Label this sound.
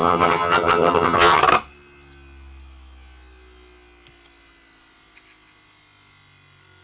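spinning tops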